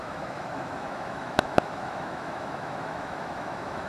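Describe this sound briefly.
Steady rush of water from a waterfall and a shallow rocky creek.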